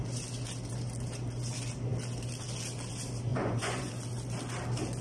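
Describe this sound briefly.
Aluminium foil crinkling and rustling in patches as it is pressed and crimped around the edges of a baking tray.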